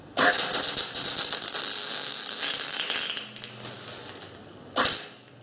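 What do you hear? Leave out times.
MIG welder laying spot welds on a hardened handsaw blade to anneal the steel so it can be drilled.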